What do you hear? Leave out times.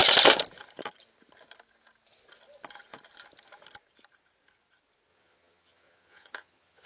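Airsoft electric rifle firing in short bursts.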